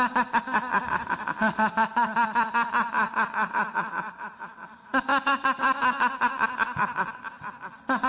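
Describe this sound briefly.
Kuntilanak ghost's shrill 'hihihi' cackle: a woman's high-pitched laugh in rapid pulses, coming in about five long bouts, each fading away before the next one starts.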